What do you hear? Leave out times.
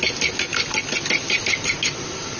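A fork beating an egg in a bowl.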